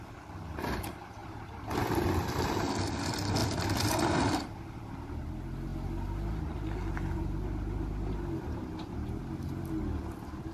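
Bus diesel engine pulling hard up a steep hairpin bend, taking the climb in one push. About one and a half seconds in, a loud rushing noise lasts nearly three seconds; then the engine's steady hum carries on, its pitch wavering slightly.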